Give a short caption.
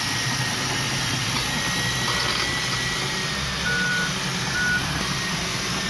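Komatsu D31P crawler bulldozer's diesel engine running steadily as it pushes soil, with a faint high whine over the engine.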